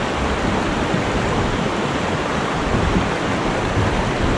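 Fast river water rushing through a shallow riffle of rapids, a steady even rush.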